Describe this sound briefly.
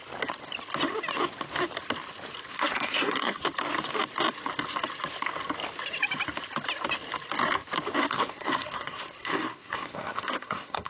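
Water lapping and splashing against a kayak's hull close by, with drips and splashes from the paddle: an irregular patter of small splashes and drips.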